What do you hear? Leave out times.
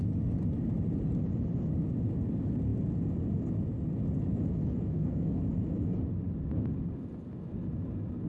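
Airbus A320 cabin noise heard from a window seat behind the wing.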